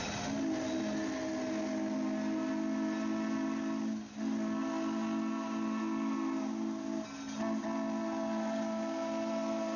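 Shay steam locomotive's chime whistle sounding a chord of several steady notes in three long blasts, each cut by only a short break, over the hiss of steam.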